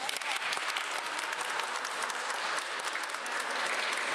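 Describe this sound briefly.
Audience applauding.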